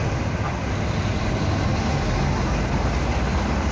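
Steady town background noise: a low rumble like distant road traffic, with no distinct calls or knocks standing out.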